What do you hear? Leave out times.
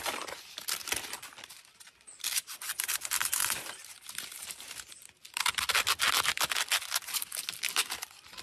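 A knife cutting through cabbage stalks and leaves.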